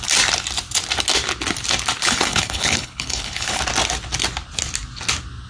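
Wrapper of a 1990 Score NFL football card pack being torn open by hand: crinkling and tearing crackles that go on for about six seconds and stop near the end as the cards come free.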